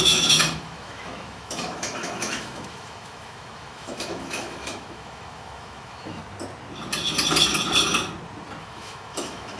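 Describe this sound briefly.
Rope-and-pulley hoist being hauled in pulls as it lifts a loaded canoe.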